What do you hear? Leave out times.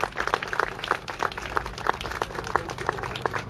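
A small crowd applauding.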